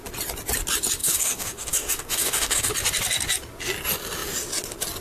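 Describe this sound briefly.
Scissors worked open and shut close to a microphone: irregular runs of sharp metallic clicks and snips, with a few longer scraping strokes.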